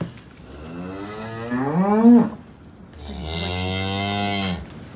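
Cattle mooing twice. The first call rises in pitch over about two seconds, and the second is lower and steadier.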